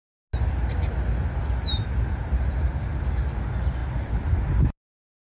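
A few bird calls over a steady low rumble: a single falling whistle, then two short bursts of quick high chirps near the end. The sound cuts in and off abruptly, with a low bump just before it stops.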